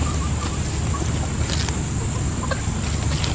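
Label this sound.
chicken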